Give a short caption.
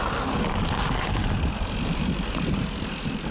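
Bicycle going downhill over rough ground: wind buffeting the microphone over a steady rush of tyre noise, with many short clicks and rattles as the bike goes over bumps.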